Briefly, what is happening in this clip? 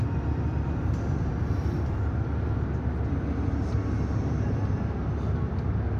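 Steady road and engine rumble heard inside a moving car's cabin at highway speed.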